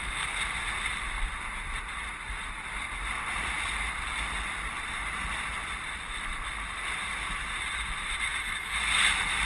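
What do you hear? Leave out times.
Steady rush of wind on the microphone and road noise from a bicycle riding in city traffic.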